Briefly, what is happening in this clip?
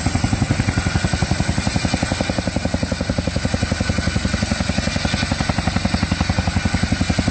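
Boeing CH-47 Chinook tandem-rotor helicopter hovering close by: loud, fast, even rotor-blade chop, with a steady high whine above it.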